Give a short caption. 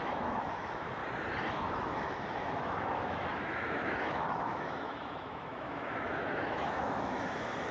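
John Deere 2058 combine harvester's diesel engine and threshing machinery running steadily while it cuts wheat.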